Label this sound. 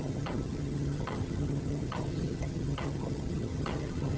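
ticking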